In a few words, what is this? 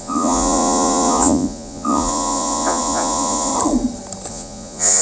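electric motor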